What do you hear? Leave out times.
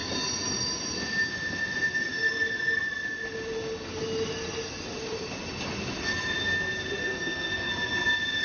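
Freight-car wheels squealing on a sharp curve.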